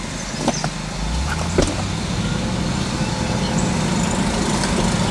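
Inside the cabin of a Lexus SC430 cruising at low speed: its V8 engine and the road make a steady low rumble, with two light knocks about a half and one and a half seconds in.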